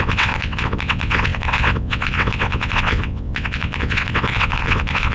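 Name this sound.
mechanical keyboard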